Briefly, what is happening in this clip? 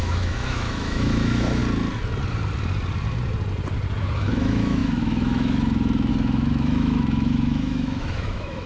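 Honda XR 250 Tornado's single-cylinder four-stroke engine running under riding load, its pitch rising and falling as the throttle changes, with wind noise.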